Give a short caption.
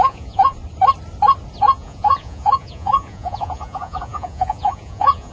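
White-breasted waterhen calling.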